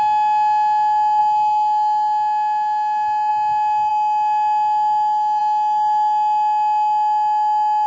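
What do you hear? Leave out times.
Federal Signal Modulator tornado siren sounding a steady tone held at one unchanging pitch, during a siren test.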